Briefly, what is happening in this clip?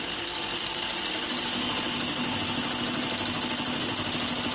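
Batliboi milling machine running.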